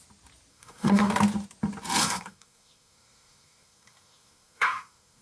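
Two short, loud noises about a second apart, then a fainter short one near the end, as a drain plug is worked out of a tractor's oil case by hand and oil starts to drain into a plastic bucket. The steady pour of oil itself is not heard.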